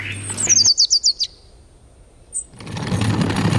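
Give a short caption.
Birds chirping at intervals over the steady hum of a miniature cement mixer's small electric motor, which runs in several stretches. In the loudest stretches a gritty rushing noise joins the hum.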